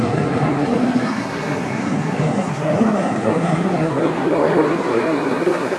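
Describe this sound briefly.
F-16 fighter jet flying past.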